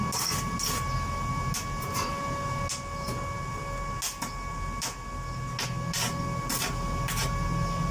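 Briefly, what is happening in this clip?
Stick welding on a steel gate frame: a steady high whine and hum from the small inverter welding machine, with irregular sharp crackles and clicks from the arc.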